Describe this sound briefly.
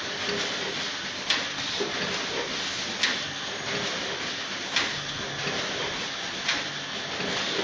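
Multihead weigher and horizontal pouch bagging machine running while packing small monosodium glutamate granules.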